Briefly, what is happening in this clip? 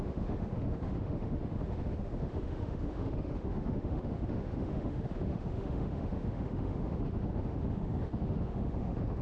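Steady wind noise buffeting the microphone, a dense low rush over the sea, aboard a sailing boat on open water, with the wash of the sea mixed in.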